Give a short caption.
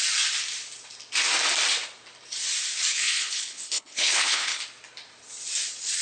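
A string of short, separate hissing swishes.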